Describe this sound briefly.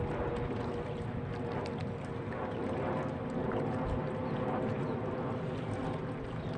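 A small boat motor running steadily at an even speed, a continuous hum over a low rumble.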